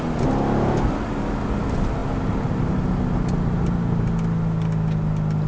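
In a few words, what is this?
car engine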